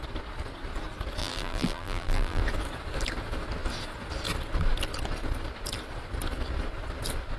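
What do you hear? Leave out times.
Close-miked eating sounds: chewing and wet mouth clicks, with scattered small ticks from fingers picking steamed tuna flesh off the bones, over a steady low background noise.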